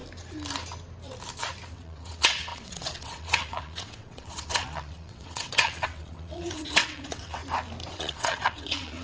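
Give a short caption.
Kitchen knife chopping cabbage on a wooden cutting board: irregular sharp taps of the blade striking the board, over a steady low hum.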